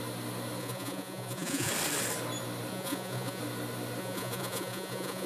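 Industrial straight-stitch sewing machine's motor humming steadily, with a brief noisy burst about one and a half seconds in as the fabric is handled at the needle.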